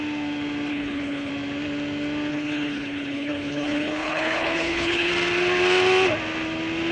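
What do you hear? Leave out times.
Onboard sound of a track-day motorcycle at speed: the engine runs steadily at high revs, its pitch rising and falling with the throttle, under a constant rush of wind.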